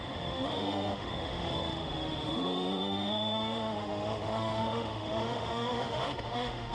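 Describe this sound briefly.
KTM 150 SX two-stroke dirt bike engine being ridden, revving up and falling back over and over as the throttle is opened and closed.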